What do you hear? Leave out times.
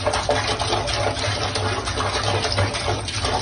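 Water running steadily from a tap into a sink, splashing irregularly, over a low steady hum.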